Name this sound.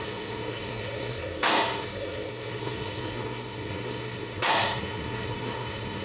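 metal knocks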